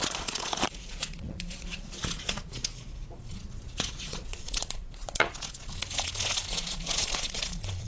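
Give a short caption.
Clear plastic zip-lock bags and small snack packets crinkling and rustling as they are handled and pressed together. The crinkling is dense and crackly, with a few brief pauses.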